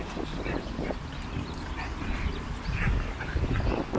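A dog close to the microphone, moving and breathing, over a low rumble of wind on the microphone.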